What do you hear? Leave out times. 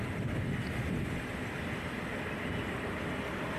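A steady engine rumble mixed with wind buffeting the microphone, swelling and easing unevenly.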